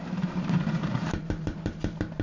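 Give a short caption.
Commercial spiral dough mixer running with a steady machine hum.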